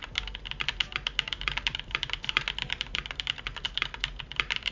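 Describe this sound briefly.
Fast, continuous typing on a KBD67 Lite mechanical keyboard fitted with Durock POM T1 (Sunflower) heavy tactile switches, lubed with Krytox 205g2 and without switch film.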